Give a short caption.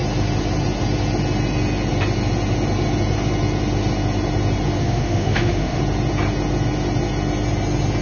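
Indesit front-loading washing machine running a wash, with a steady motor hum and drum noise as it turns the laundry.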